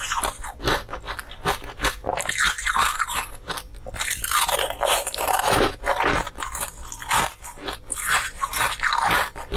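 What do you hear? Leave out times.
Close-miked crunching and chewing of hard coloured ice: a dense run of crisp cracks and crunches, with brief pauses between bites.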